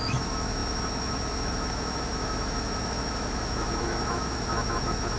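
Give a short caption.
Syil X5 Pro CNC milling machine cutting aluminium stock.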